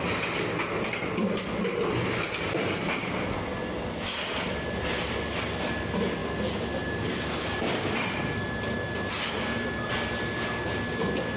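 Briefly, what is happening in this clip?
PET bottle blow moulding machine running: a loud, continuous clatter of machinery with frequent sharp clacks.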